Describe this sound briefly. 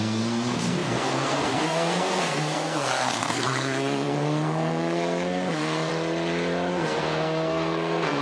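Rally cars' engines revving hard and shifting up through the gears as they accelerate away, the pitch climbing and dropping again with each shift.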